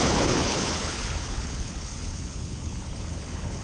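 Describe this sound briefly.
Ocean surf breaking and washing up the beach.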